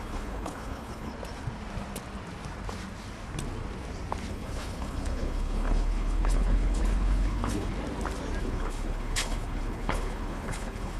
Katedra, Bialystok, Poland - Sunday celebrations
województwo podlaskie, Polska, European Union, 14 April 2013